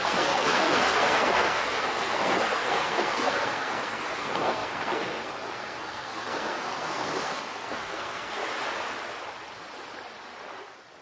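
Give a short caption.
Ocean surf: waves washing in.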